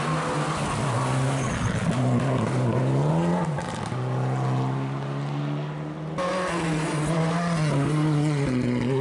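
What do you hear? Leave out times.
Rally cars driven flat out on a stage, one after another: engines revving hard and climbing through the gears, the pitch dropping at each shift and when the driver lifts for a corner.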